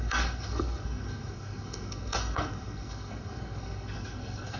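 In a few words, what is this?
bird chick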